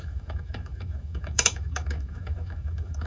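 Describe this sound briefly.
Irregular light clicks and taps of a screwdriver and small metal clock parts being worked at the bench, a couple of them sharper, over a low steady hum.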